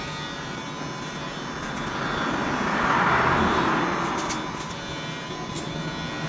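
Electric hair clippers running faintly as they cut over a comb, growing louder in the middle and fading again.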